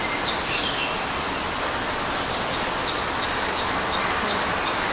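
Steady room hiss with faint high chirping in the background, in two short runs, one near the start and one about three seconds in.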